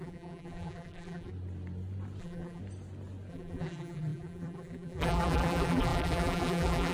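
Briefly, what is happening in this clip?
Low, steady outdoor rumble while walking.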